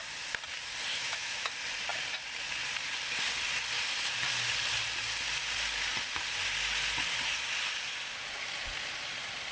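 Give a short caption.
Pork belly pieces sizzling as they fry in a nonstick pan.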